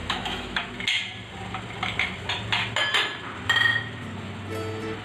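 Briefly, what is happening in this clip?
Aluminium puttu steamer parts clinking and knocking as the tube is handled and set back on its pot: a run of sharp metal knocks.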